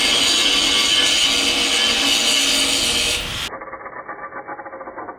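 Angle grinder grinding the edge of a 4 mm steel plate, cutting a clearance so the plate can sit down: a steady high whine with grinding hiss. A little over three and a half seconds in it turns much quieter and duller.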